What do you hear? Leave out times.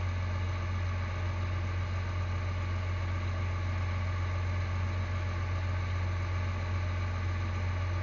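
John Deere tractor's diesel engine idling steadily.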